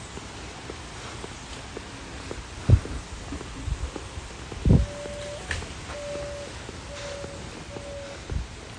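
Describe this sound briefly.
Footsteps on a paved path, with a few heavier, irregular thumps scattered through.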